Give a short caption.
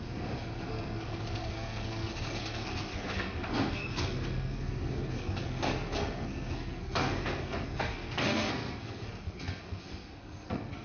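Freightliner Condor automated side-loader garbage truck with an Amrep Octo arm dumping a trash cart.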